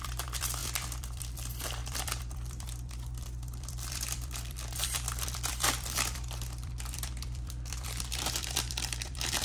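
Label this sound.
foil wrapper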